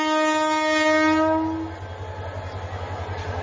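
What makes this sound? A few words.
train horn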